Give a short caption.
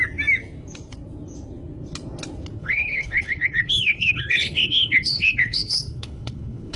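White-rumped shama singing: loud, varied phrases of rapid repeated notes and trills.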